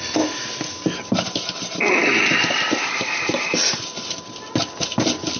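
A clear plastic lid snapping onto a plastic mixing bowl, then chicken pieces thudding and rattling inside the covered bowl as it is shaken for about two seconds to coat them in seasoned flour, followed by a few more knocks as it is handled.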